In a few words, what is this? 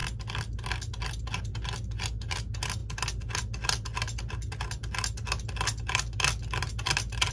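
hand tool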